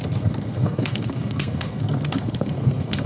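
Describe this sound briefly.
Log fire burning in a fireplace.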